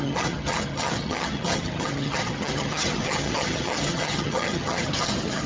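Metal spoon scraping and grinding frozen guriguri ice treat in a plastic cup, a rhythmic crunchy scratching at about three strokes a second as the frozen block is broken into shaved ice.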